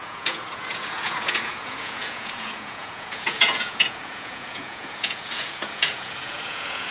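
Level crossing barrier booms rising, with scattered mechanical clicks and knocks, the densest cluster about three seconds in.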